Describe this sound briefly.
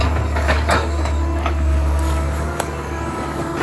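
Kobelco hydraulic excavator's diesel engine running under load, with a whine that rises and falls as the boom and bucket work.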